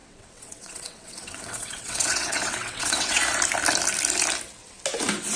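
Milk poured in a thin stream from a bottle into a plastic mixing bowl of flour and egg: a steady splashing trickle that grows louder about two seconds in and stops a couple of seconds before the end, followed by a few light knocks.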